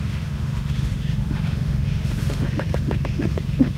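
Baby macaque sucking and chewing on its fingers, making a run of short, wet clicking mouth sounds at about four a second from about one and a half seconds in, over a steady low rumble.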